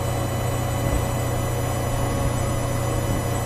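Steady low hum: room tone, with no distinct sound standing out.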